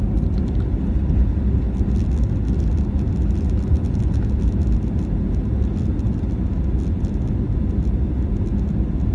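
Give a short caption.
Cabin noise of an Airbus A320neo on takeoff and initial climb.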